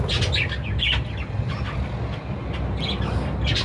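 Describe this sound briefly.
Budgies bathing in a shallow water bowl, fluttering and splashing in bursts of rapid rustling.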